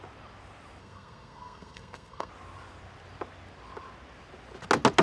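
Clicks and knocks from handling a wine jug and fitting its lid and airlock: a few light clicks, then a quick run of about six sharp clacks near the end.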